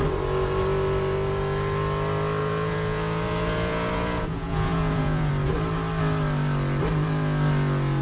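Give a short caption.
Race-prepared Chevrolet Nova's engine, heard from inside the cockpit under hard acceleration, climbing in pitch through the gears with quick upshifts.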